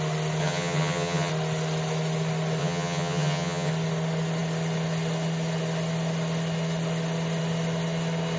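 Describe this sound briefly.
Small Mercury outboard motors running at speed.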